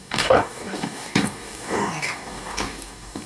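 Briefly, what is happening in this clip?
Scattered metal clinks and knocks of a machined part and tools being handled.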